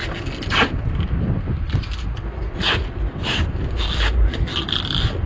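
Wind rumbling on the microphone over a boat at sea, with a series of short scrapes and knocks close by.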